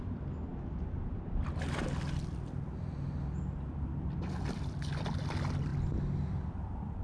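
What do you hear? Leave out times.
A small hooked snook splashing at the surface several times as it is fought on a spinning rod, with water sloshing over a steady low rumble of wind on the microphone.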